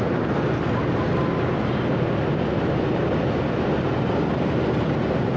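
Steady city traffic noise: the running engines of motorbikes and cars and the rush of road noise, heard while moving along a busy street.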